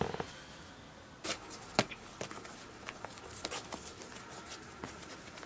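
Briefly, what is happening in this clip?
Shoelaces being pulled and tied on a shoe.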